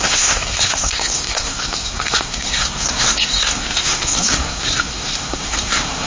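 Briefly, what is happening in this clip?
Tasmanian pademelon chewing a piece of apple.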